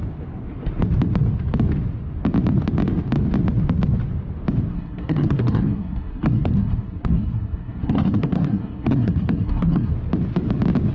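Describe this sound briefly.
Fireworks display: a dense, unbroken run of sharp cracks and bangs over a deep rumble of booms.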